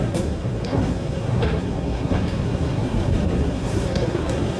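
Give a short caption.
Small narrow-gauge diesel railcar hauling two wooden coaches slowly past at low speed, its engine running under a growing rumble and the wheels clicking over the rail joints. A few short hisses and a brief squeal come as the train slows.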